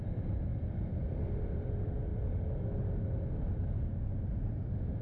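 Steady loud wind rumble on the microphone mixed with the engine and road noise of a Yamaha NMAX 155 scooter being ridden.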